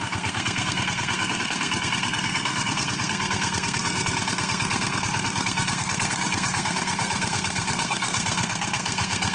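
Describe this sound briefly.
Zubr walk-behind tractor's engine running steadily under load as it pulls a potato digger through the soil, not straining.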